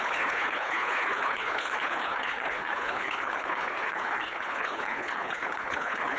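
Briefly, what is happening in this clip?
Audience applauding.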